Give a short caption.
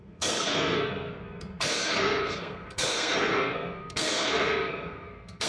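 Webley Model 1883 Royal Irish Constabulary revolver in .450 Adams firing five shots.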